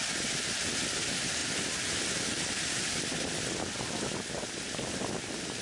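Ground-level fountain jets spraying and splashing onto wet paving: a steady hiss of falling water.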